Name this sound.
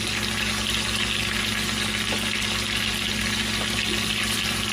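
frying food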